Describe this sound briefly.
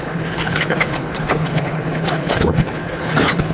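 Irregular clicks, knocks and light rattles of hands handling a bench power supply's metal case, circuit board and wire connectors while taking it apart.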